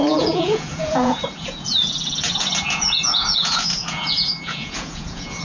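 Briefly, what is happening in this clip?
Wild songbirds chirping and singing over and over.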